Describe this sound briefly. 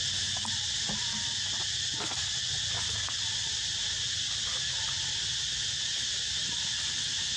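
Steady, unbroken chorus of insects buzzing in the forest.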